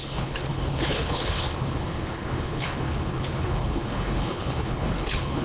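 Eating sounds at a table: a few sharp clicks of a spoon and fingers against plates and bowls, with small wet squishy noises of food being handled and chewed, over a steady low hum.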